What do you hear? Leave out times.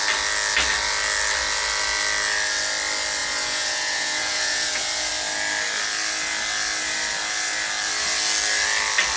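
Corded electric dog-grooming clippers running steadily with a constant buzzing hum as they shave the coat on a small Yorkshire Terrier cross's hind leg and rear.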